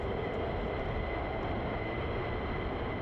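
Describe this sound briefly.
Distant roar of an F-35A Lightning's single turbofan engine (Pratt & Whitney F135) passing high overhead: a steady rumble with a thin, steady high whine over it.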